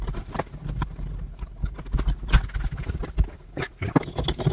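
Irregular knocks, taps and thumps of a rubber floor mat and plastic interior trim being handled and laid back into place on a car's floor.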